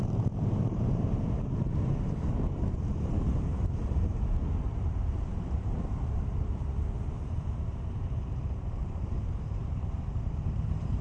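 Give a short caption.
Motorcycle engine running at road speed, heard from the riding bike with wind on the microphone.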